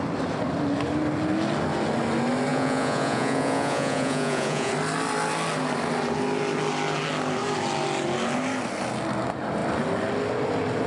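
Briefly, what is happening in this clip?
Traditional (non-winged) sprint car engines racing on a dirt oval.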